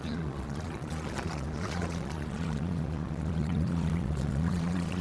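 Motorboat engine droning steadily over water noise, its low hum growing stronger about halfway through.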